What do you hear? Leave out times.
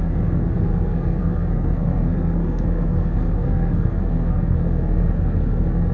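Steady low hum of a stationary car's running engine heard from inside the cabin.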